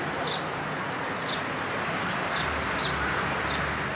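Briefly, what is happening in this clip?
City park ambience.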